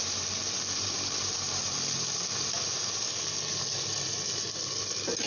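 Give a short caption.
Boiled-down beef sizzling in an open pressure cooker as it begins to fry dry, its cooking water having fully evaporated.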